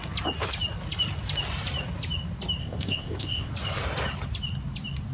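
A bird chirping rapidly: short high notes repeated evenly, about three and a half a second. There is a brief rustle about three and a half seconds in.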